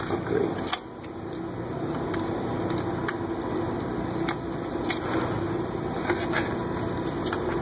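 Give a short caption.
Scattered metallic clicks and scraping from a socket, bolt and nut being worked by hand against an accessory-bracket bushing, as the bolt draws the socket in to collapse the bushing.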